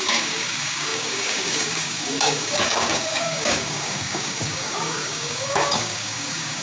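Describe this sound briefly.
Sugar-and-water syrup simmering in a non-stick frying pan, the sugar mostly dissolved: a steady faint hiss of small bubbles with scattered sharp clicks.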